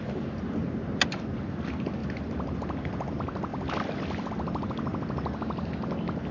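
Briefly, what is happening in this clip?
Water lapping and trickling against a fishing kayak's hull, with light ticking.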